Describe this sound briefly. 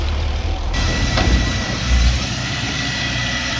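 Komatsu D31P crawler bulldozer's diesel engine running steadily as it pushes dirt.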